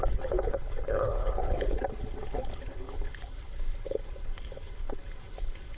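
Water noise: a steady low rumble with many faint scattered clicks and a short hazy swish about half a second in.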